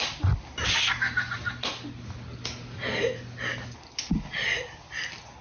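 Open-mouthed chewing close to the microphone: wet lip-smacking and sharp mouth clicks, the kind of mouth noise heard in eating ASMR.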